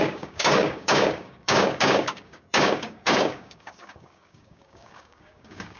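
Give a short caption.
Gunfire in quick strings.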